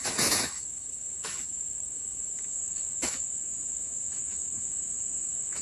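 A steady, high-pitched insect drone from the surrounding forest. A short louder noise about half a second in and a few brief sharp clicks later stand out over it.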